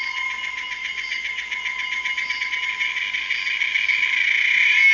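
Calling insects: a fast pulsing trill that grows steadily louder and, about four and a half seconds in, turns into a loud, steady, shrill buzz. A thin steady whistle runs underneath.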